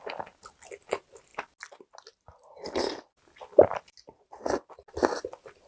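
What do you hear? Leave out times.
Close-miked chewing and wet mouth sounds of a person eating.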